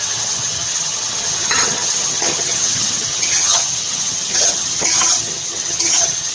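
A metal spatula stirring and scraping pointed gourd seeds and pulp with shrimp and onion in a kadai, over a steady sizzle of hot oil. The spatula scrapes the pan every second or so at uneven intervals.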